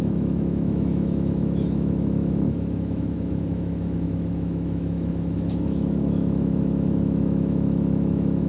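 LiAZ 529265 city bus engine and drivetrain running steadily as the bus drives, heard from inside the passenger cabin; about two and a half seconds in its pitch steps down a little.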